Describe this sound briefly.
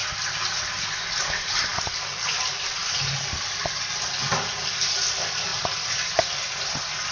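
Water churning and sloshing in the tub of a 1940–1950 Hoover wringer washing machine while it runs a wash, with a steady hum underneath.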